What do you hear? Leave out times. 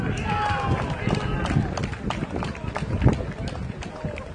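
Football players shouting to each other on the pitch during play, mixed with sharp thuds and knocks.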